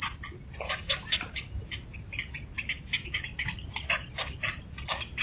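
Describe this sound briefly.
Bittern nestlings begging at the nest, giving faint, irregular ticking calls over a steady high-pitched insect buzz.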